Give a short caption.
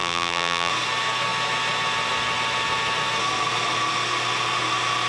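Metal lathe running steadily while a carbide tool cuts a point on a steel bar, a steady whine with the hiss of the cut.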